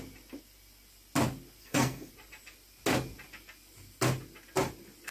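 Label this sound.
TV cabinet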